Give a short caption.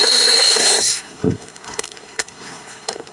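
Hand-held power drill with a small 5/64-inch bit running steadily with a thin whine as it bores through foam and plywood.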